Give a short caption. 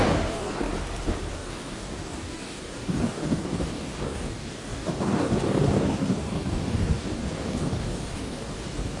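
Steady rain with thunder.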